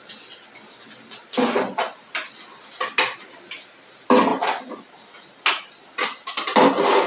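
Plastic hair-product bottles being handled and set down on a cabinet shelf: scattered light clicks and knocks, with short bursts of clatter about one and a half, four, and six and a half seconds in.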